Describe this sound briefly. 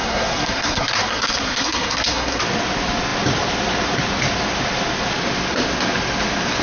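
Seafood market background: a steady hum with scattered sharp knocks and clicks.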